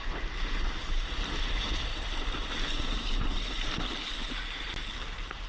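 Wind buffeting the camera microphone over the swish of water running along a stand-up paddleboard as it glides, with two soft knocks about halfway through.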